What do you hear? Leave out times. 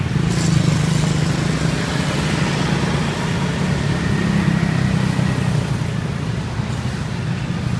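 Street traffic: motorcycles and cars passing on a wide city road, engines rising and fading with each pass.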